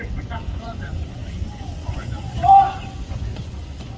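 Outdoor ambience: faint, scattered voices over a steady low rumble. About two-thirds of the way in there is one short, loud, high-pitched call or squeak.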